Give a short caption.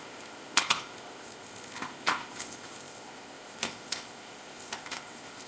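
A small screwdriver working screws out of an Acer Aspire One D250 netbook's plastic case: irregular light clicks and ticks, some single and some in quick clusters.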